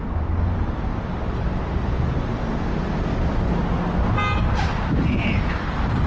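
Road traffic at a busy intersection: a steady low rumble of car engines and tyres, with a short beep like a car horn about four seconds in.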